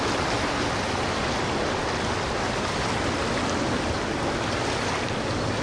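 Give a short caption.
Steady rush of water and wind with a faint low hum underneath.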